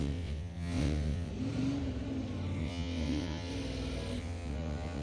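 Car engine running nearby, its pitch rising and falling about once a second as it is revved over a steady low rumble.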